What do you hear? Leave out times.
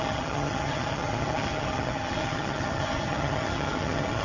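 Steady mechanical drone with a few held tones over a low rumble, unchanging throughout.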